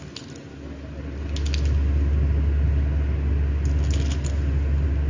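Chopped lettuce salad in creamy dressing being tossed by a plastic-gloved hand in a glass bowl: wet crunching and squishing of the leaves in a few short bursts. A steady low hum comes up about a second in and is the loudest thing.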